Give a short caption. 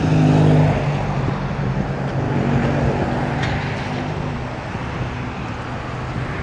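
Road traffic passing.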